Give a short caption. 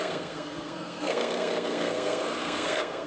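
Wood lathe running while a spindle gouge cuts wooden pieces mounted on a pin mandrel: a raspy cutting sound that comes in repeated short passes over the steady hum of the spinning lathe.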